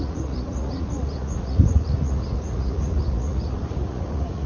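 A small bird repeating a rapid high-pitched two-note chirp, about three a second, stopping about three and a half seconds in. Underneath is a low murmur of voices, with a brief louder low sound just under two seconds in.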